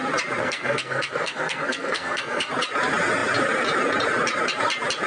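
Hammer tapping a steel chisel along the seam of a truck radiator's tank: quick, sharp metal-on-metal strikes about four a second, thinning out briefly a little past the middle. A steady engine-like hum runs underneath.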